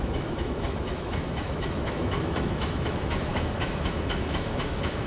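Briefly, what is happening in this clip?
Coal-fired steam boiler at work.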